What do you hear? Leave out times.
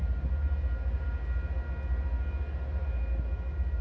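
MBTA HSP46 diesel-electric locomotive No. 2028 passing and pulling its commuter train away: a heavy low rumble from engine and wheels that slowly fades as the train moves off. Steady high tones continue throughout.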